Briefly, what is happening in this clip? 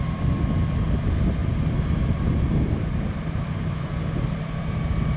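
Electric-over-hydraulic dump bed hoist (Omaha Standard 519) running as the bed is raised.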